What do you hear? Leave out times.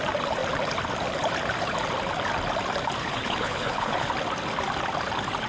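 Small mountain brook of snowmelt water running steadily over rocks, an even babbling rush with no break.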